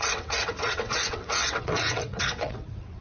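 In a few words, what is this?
ratchet spanner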